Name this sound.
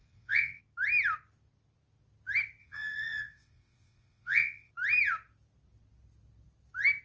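cockatiel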